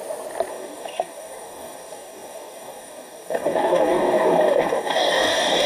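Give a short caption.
A scuba diver breathing through a regulator underwater.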